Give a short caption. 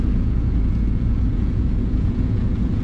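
Boeing 757-200 engines at takeoff power heard from inside the cabin.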